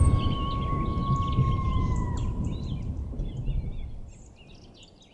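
The tail of an end-logo sting: a low rumble fading out over about four and a half seconds, with a held high ringing tone that stops about two seconds in, over a bed of chirping birds.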